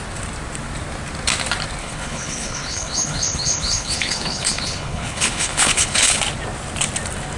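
Sharp snaps and clicks as leaves and twigs are stripped and cut from a lemon branch with fingers and a small knife, the loudest about six seconds in. A bird sings faintly in the background, a quick trill of about ten short falling notes from about two and a half to four and a half seconds in.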